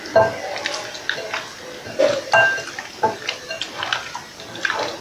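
Hand kneading chicken pieces in yogurt and spices in a glass bowl: irregular soft knocks and taps against the glass, a couple of which ring briefly.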